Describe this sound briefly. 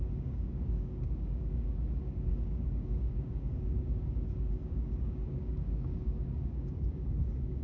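Cabin noise of a jetBlue Airbus A321neo taxiing: a steady low rumble from its Pratt & Whitney geared-turbofan engines at taxi thrust and the rolling airframe.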